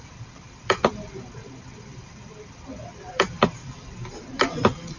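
Three pairs of sharp clicks, each pair a quick press and release, as a computer is operated by hand to leave the slideshow.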